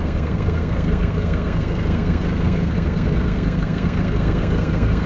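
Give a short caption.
Small river ferry boat's engine running steadily.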